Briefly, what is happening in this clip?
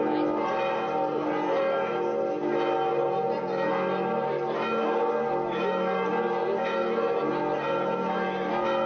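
Several church bells ringing together in a continuous peal, their strokes overlapping into one sustained ringing.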